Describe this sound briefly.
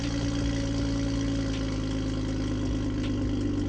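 Toyota GR Supra's turbocharged inline-six exhaust, through a catted aftermarket downpipe and the stock exhaust with its valve closed: the engine comes in with a brief flare of revs, settles into a steady idle.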